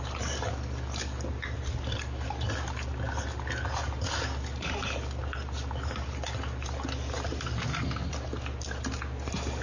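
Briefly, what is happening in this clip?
A beagle licking and lapping chicken mush from a handheld metal scoop: irregular wet smacks and short clicks of tongue and teeth against the scoop, over a steady low hum.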